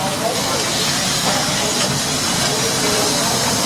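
Steady hiss of steam from an old riveted steam boiler, with voices talking faintly underneath.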